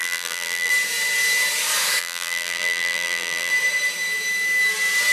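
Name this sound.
toy drone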